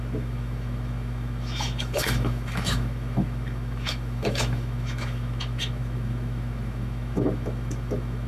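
Tarot cards being handled: scattered soft taps and slides as cards are picked up and laid down on the decks, with a low steady hum underneath.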